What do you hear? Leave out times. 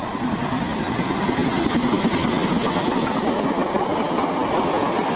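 High-speed train.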